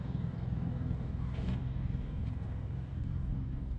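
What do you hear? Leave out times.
Small outboard motor pushing a jon boat, running steadily.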